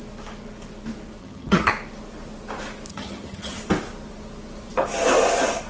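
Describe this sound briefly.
Kitchen things being handled and set down on a wooden countertop, a metal cake pan and an electric hand mixer among them.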